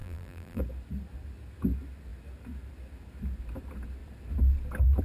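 Water slapping against the wooden hull of a moored race boat, with a few irregular dull thumps, the loudest about five seconds in.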